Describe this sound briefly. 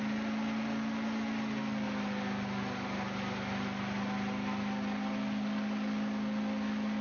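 Airboat engine and propeller running steadily under way.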